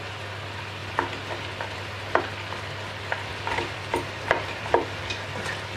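Seasoned oxtail sizzling in a stainless steel pot while being stirred with a spoon. Irregular knocks and scrapes of the spoon against the pot come from about a second in, closer together in the second half.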